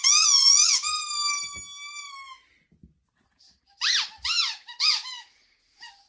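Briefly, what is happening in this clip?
A squeaky rubber ball squeezed repeatedly: a run of high squeaks, the last one drawn out and fading.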